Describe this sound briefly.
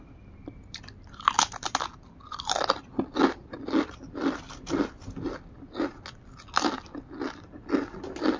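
Close-miked chewing of crinkle-cut potato chips.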